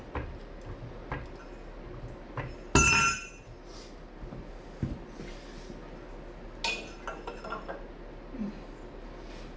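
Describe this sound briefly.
Steel parts and hand tools clinking and knocking as they are handled.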